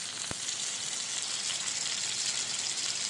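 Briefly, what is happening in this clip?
Chicken breasts sizzling as they pan-fry in hot oil, a steady dense hiss.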